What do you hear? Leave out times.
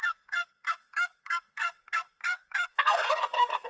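Turkey sounds.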